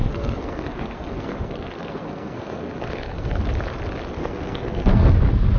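Storm wind buffeting the microphone with a low rumbling roar, easing off briefly and then hitting hard again in a sudden gust about five seconds in.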